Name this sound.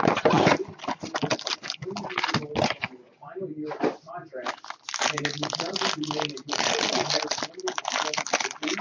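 foil wrapper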